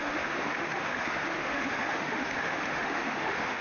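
Small mountain stream running high with snowmelt, its water babbling steadily over rocks and a small drop.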